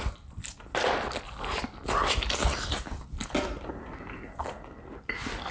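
Rotisserie chicken being bitten and chewed right at a clip-on microphone: irregular bites and mouth sounds from eating a drumstick.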